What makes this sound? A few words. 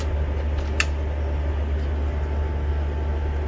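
air rifle action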